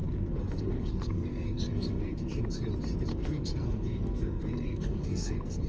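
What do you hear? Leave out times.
Steady road and engine noise heard from inside a vehicle's cabin at motorway speed on a wet road, a loud even rumble throughout.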